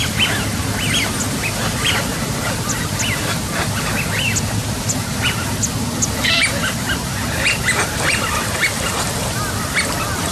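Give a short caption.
Waterbirds on a lake calling: many short calls scattered throughout, some dropping in pitch, over a steady low rumble.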